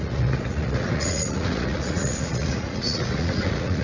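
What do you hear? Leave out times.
Double-stack intermodal freight train passing: a steady rumble of wheels on the rails.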